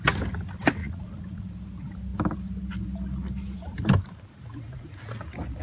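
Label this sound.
boat motor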